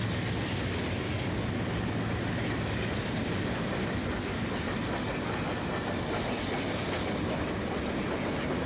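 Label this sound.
freight train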